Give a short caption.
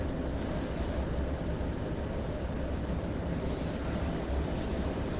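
Steady background hiss with a low hum beneath it, room tone picked up by the microphone; no distinct sound stands out.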